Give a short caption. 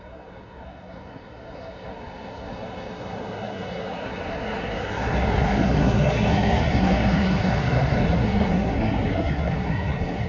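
Freight train passing at speed.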